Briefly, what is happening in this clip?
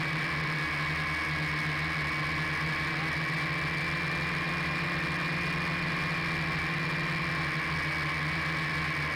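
Loud, steady buzz and whine of a small camera-carrying drone's motors and propellers, heard from on board.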